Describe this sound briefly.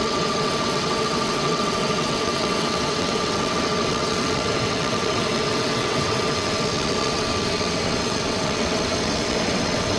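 Airliner jet engines: a loud, steady jet whine of several held tones over a rushing hiss.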